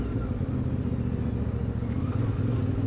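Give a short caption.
CFMOTO 450MT's parallel-twin engine running under way, its revs rising and falling with the throttle.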